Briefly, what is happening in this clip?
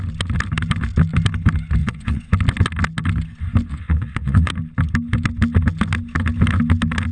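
Downhill mountain bike ridden fast over a rocky gravel trail: a constant low rumble with rapid rattling and knocking of the tyres and bike over stones, plus wind buffeting the camera's microphone.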